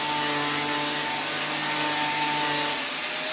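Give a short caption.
Handheld grinder running against the steel bodywork of a car shell.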